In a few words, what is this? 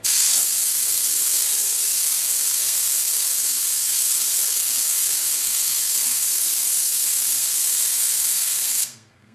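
air blow gun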